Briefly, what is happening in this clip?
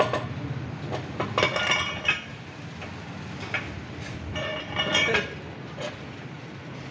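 Steel parts of a tractor clutch pressure-plate assembly and a screw-type clutch compressor tool clinking and clanking as they are handled and fitted together. The metal-on-metal knocks come in several short bunches with a ringing tone, over a low steady hum.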